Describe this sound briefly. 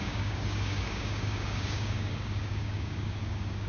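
Storm wind on the microphone: a steady low rumble under an even hiss, with passing traffic on the wet road mixed in.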